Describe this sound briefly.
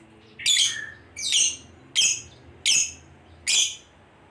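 Fischer's lovebird giving a fast, unbroken chattering trill.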